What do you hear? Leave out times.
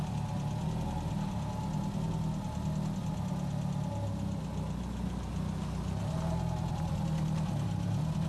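Volkswagen Gol G2's four-cylinder CHT engine running at idle while reverse is engaged and the clutch let out.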